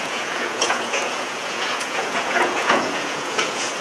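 Room tone in a lecture hall during a pause: a steady hiss with a few faint scattered clicks.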